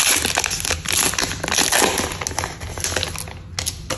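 A trading-card pack's plastic wrapper being torn open and crinkled: dense crackling for about two seconds, then thinning to a few soft rustles and clicks as the cards come out.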